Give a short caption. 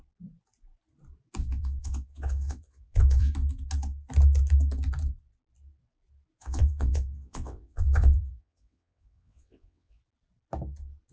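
Typing on a computer keyboard: bursts of quick keystrokes separated by short pauses.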